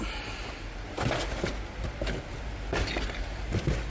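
A large cardboard Lego set box being pulled out of a paper shopping bag: paper rustling and several sharp knocks and scrapes of the box, over a low steady rumble.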